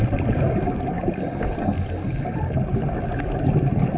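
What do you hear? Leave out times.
Underwater sound picked up by a camera in its housing: a steady muffled rush and gurgling of water and a scuba diver's exhaled bubbles.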